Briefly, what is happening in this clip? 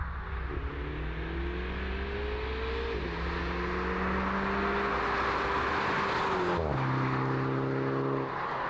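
VW Golf VI GTI's 2.0 TSI turbocharged four-cylinder with the stock exhaust, accelerating hard several times.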